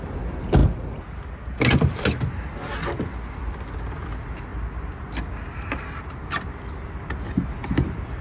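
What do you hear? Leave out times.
Steady low background rumble.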